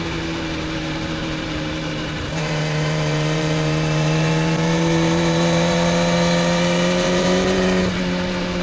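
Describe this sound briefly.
Sport motorcycle engine from an onboard camera, pulling steadily with its pitch stepping at each gear change.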